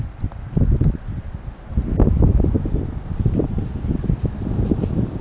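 Wind buffeting the phone's microphone in irregular low gusts, loudest about two seconds in.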